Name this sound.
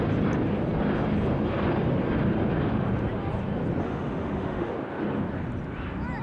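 rumble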